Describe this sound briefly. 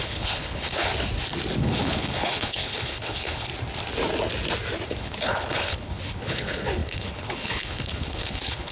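Plastic mulch film crinkling and crackling as hands dig into planting holes cut in it and press soil around watermelon seedlings, with scattered small clicks and scrapes of soil.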